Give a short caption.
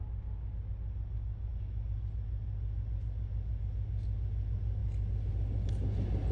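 Freight train rolling past close by.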